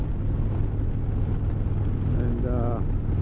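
Cruiser motorcycle riding at road speed: steady low rumble of the engine mixed with wind noise on the microphone.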